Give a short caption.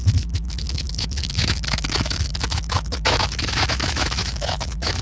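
Scraping and rubbing noise from the camera's own microphone being handled, with irregular clicks, over a steady low rumble.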